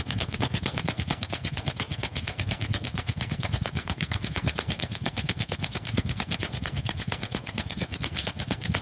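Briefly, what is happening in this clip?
Barber's hands rapidly tapping and slapping the customer's head in a percussive head massage.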